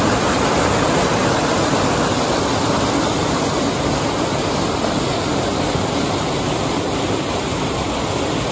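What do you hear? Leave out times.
Small waterfall on a rocky mountain stream pouring into a rock pool.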